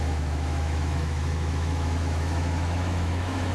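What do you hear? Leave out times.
Massey Ferguson 6190 tractor's six-cylinder diesel engine running steadily, heard from inside the cab. Its deep hum shifts in pitch a few times as the engine speed or load changes.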